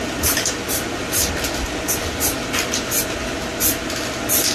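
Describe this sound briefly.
Short hissing spurts of black marble-effect spray paint from a Montana aerosol can, in runs of quick bursts, over the steady drone of a fan or air mover blowing across the work.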